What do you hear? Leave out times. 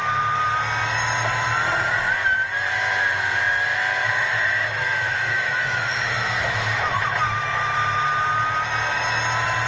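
Sportsman stock car engine at racing revs, heard from inside the car.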